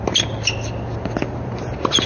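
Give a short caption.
Tennis balls struck by rackets and bouncing on an outdoor hard court during practice rallies: a string of sharp pops at irregular spacing.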